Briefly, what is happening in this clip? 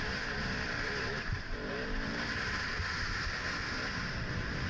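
Enduro motorcycle engine being ridden hard off-road, its pitch rising and falling as the throttle opens and closes, with knocks and rattles from the bike over rough ground, heard from a camera mounted on the bike.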